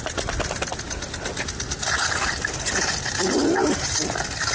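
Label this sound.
lawn sprinkler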